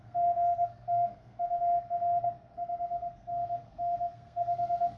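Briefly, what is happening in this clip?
Morse code keyed on a portable amateur radio transceiver, heard as its sidetone: one steady mid-pitched beep switched on and off in dots and dashes.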